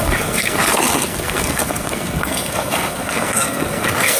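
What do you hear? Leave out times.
Onions, tomatoes and noodles frying in a pressure-cooker pot on a gas burner, sizzling, while a metal ladle stirs them and clinks and scrapes against the pot.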